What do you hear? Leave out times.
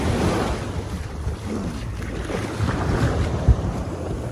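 Shallow ocean surf washing around the wader.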